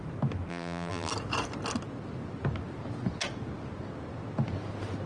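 A handful of light, sharp knocks and taps, scattered and irregular, as books are handled and set down on a stack.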